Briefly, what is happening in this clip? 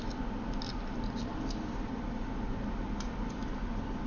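Light, irregular clicks and small scrapes of an iPhone 6 Plus logic board and metal housing being handled as the board is worked loose from the case, over a steady background hum.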